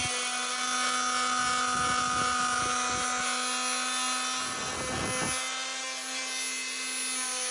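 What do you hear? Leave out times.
Electric detail sander with a triangular pad running steadily with a motor whine while sanding a rusty steel open-end wrench.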